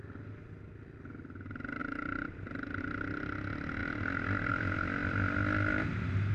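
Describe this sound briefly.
Small off-road engine on the rider's own machine at speed, the throttle opening and closing again and again.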